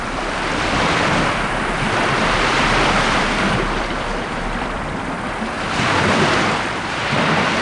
Leporano Marina Taranto, Italy - Calm sea, Winter.
Calm sea, winter.
Edirol R26
XY+Omni
Windscreen